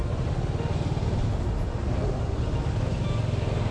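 Motorcycle engine running steadily while being ridden on a mountain road, a continuous low rumble.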